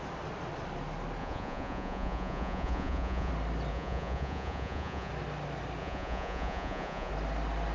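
Open-top tour bus on the move: its engine running with a low steady note, mixed with wind rushing over the open upper deck and buffeting the microphone.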